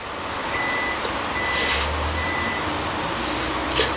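A low, steady rumble with a faint high-pitched beep sounding briefly three times, about a second apart.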